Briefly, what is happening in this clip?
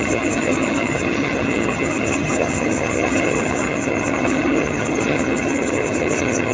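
A train running along the track: a steady rumble and rail noise, with a fast, even high pulsing above it.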